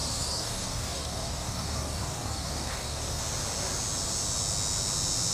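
A steady, high-pitched chorus of insects trilling, holding level without a break.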